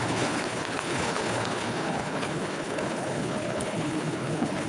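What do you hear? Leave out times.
Steady rain falling, with scattered drop ticks.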